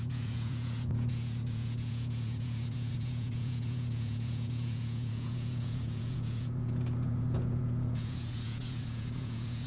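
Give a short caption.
Air-powered gravity-feed paint spray gun hissing steadily as paint is laid on, with the hiss stopping briefly a few times. A steady low hum runs underneath.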